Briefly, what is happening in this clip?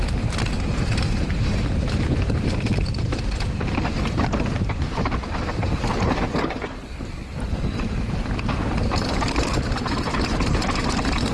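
Mountain bike descending a rough dirt and stone-paved woodland trail: steady tyre rumble and wind rushing over the microphone.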